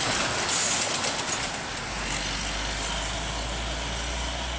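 Hino 500 six-wheeler box truck's diesel engine labouring as it climbs through a sharp bend, with a deep steady drone from about one and a half seconds in. A short hiss comes about half a second in.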